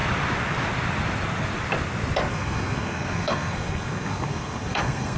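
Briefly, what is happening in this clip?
Bicycle ride over rough ground.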